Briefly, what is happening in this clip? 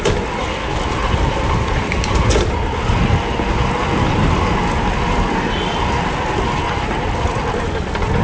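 Mountain bike rolling over cobblestones.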